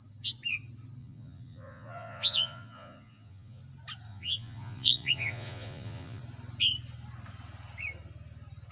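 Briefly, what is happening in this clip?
Red-whiskered bulbul calling.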